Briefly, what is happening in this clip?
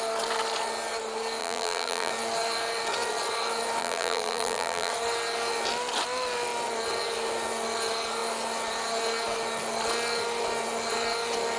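Electric hand blender running steadily as it purées tomatoes in a frying pan.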